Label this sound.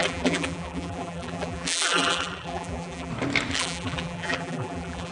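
impact wrench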